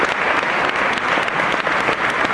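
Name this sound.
applause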